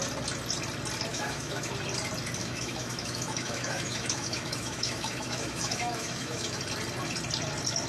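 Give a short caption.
Aquarium aeration: air bubbles rising and breaking at the water surface, a steady trickling fizz with many small pops throughout.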